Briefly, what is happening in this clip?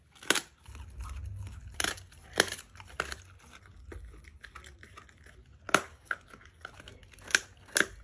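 A chocolate Labrador chewing raw meat: irregular sharp crunches and wet tearing as it works the piece between its teeth.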